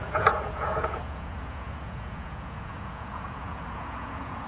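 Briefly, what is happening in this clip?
Narrowboat engine running steadily at low cruising revs, a low even thrum.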